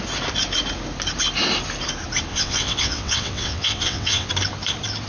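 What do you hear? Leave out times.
A fine hand file scraping in quick, irregular strokes on the ring groove of a Harley 103 panhead big-bore piston. The groove is being dressed because detonation collapsed the piston and left the ring too tight to move freely.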